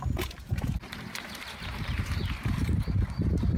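Irregular low rumbling of wind buffeting the microphone during outdoor filming, loudest in the last second and a half, with a short high chirp at the start.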